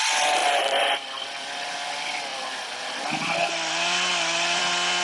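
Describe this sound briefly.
Gas chainsaw in an Alaskan chainsaw mill ripping lengthwise through a large log.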